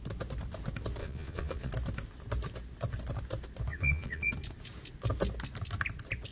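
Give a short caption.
Fast, irregular tapping on a laptop keyboard, with birds chirping in short high calls over it.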